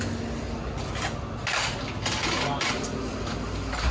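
Coins clinking on a shop counter as change is counted out, a few sharp chinks about halfway through and again near three seconds in.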